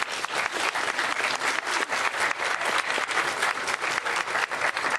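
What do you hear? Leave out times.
Audience applauding.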